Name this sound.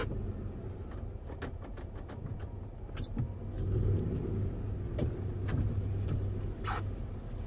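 truck engine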